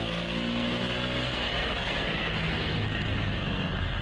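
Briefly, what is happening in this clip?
Small engine of a Yerf-Dog off-road go-kart running and revving as the kart drives around, its pitch climbing and falling in long runs, with a steady high whine over it.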